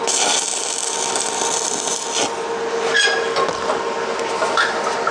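Stick-welding arc crackling and hissing for about two seconds as a tack weld is struck on steel tubing. A few light metallic clicks and taps follow.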